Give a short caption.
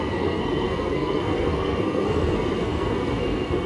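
Bombardier metro train running through the station with a dense, steady rumble.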